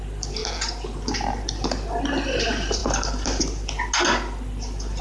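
Budgerigar husking seeds with its beak: faint, irregular little clicks and cracks, a few sharper ones in the second half.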